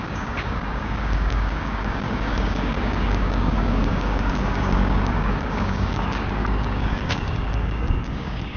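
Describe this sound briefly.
Street ambience.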